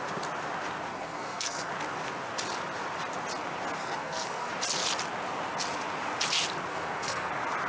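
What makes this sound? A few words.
rustling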